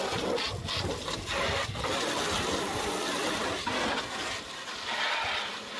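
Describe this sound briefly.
Water spraying from a garden hose nozzle into the hull of a plastic boat, washing it out.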